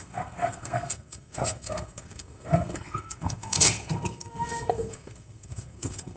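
A cat licking yogurt from a plastic yogurt pot and off its dipped paw: faint, irregular wet clicking licks. A short thin tonal sound is also heard about two and a half to three and a half seconds in.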